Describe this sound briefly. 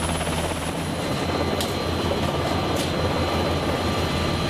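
NH90 transport helicopter running, its rotors and twin turboshaft engines giving a loud steady drone.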